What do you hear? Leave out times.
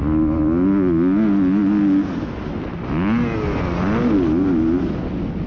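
Motocross dirt bike engine being ridden hard around a track, its pitch rising and falling over and over as the throttle is opened and closed through jumps and corners.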